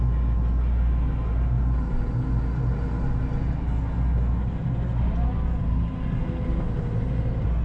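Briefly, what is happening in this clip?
Menzi Muck M335 walking excavator's engine and hydraulics running steadily, heard from inside the cab while the boom and bucket work among rocks.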